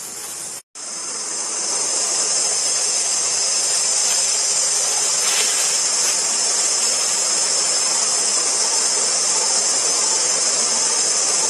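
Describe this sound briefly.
Steady high-pitched chorus of forest insects, unbroken in rhythm.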